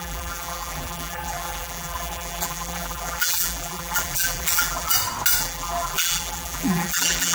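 A metal spatula and spoon clink and scrape against a wok as a chicken feet stew is stirred. The clinks come sharp and irregular from about three and a half seconds in, crowding together near the end, over a faint sizzle of the simmering sauce.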